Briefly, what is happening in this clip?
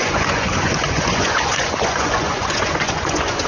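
Small sea waves lapping and gurgling, with scattered little splashes and drips.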